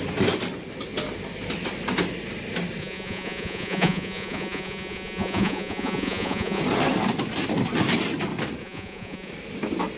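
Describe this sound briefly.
Hydraulic excavator's diesel engine running under load as its bucket crushes and drags a scrapped car body, with repeated irregular crunches, clanks and scrapes of crumpling sheet metal.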